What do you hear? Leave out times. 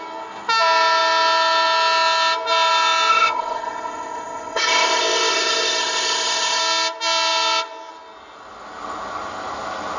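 Passenger train's locomotive horn sounding three long blasts as it approaches.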